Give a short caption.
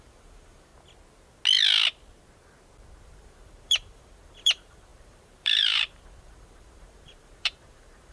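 Arctic tern calling.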